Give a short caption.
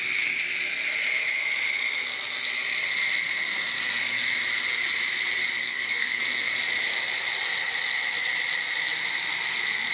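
N gauge model locomotive running along the track, heard from aboard the train: a steady high-pitched whine from its motor and gearing over a rattling hiss of wheels on rail.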